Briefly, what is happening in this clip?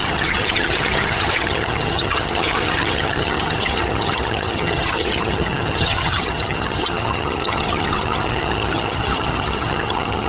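Shallow stream running over a pebbly bed.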